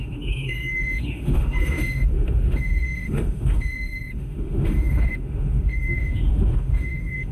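Inside a car rolling slowly over a rough track: a low rumble with irregular knocks and jolts from the bumps, and a high warning beep repeating about once a second.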